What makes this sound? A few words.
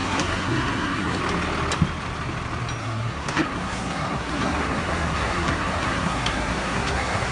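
truck engine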